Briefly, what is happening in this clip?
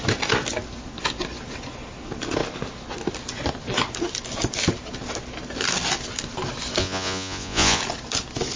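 Cardboard and paper packaging being handled and opened by hand: irregular rustling and scraping with many sharp clicks as the flaps of a cardboard box are pulled open.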